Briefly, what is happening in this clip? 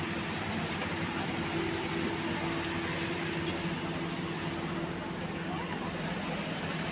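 Busy crowd of guests talking over one another.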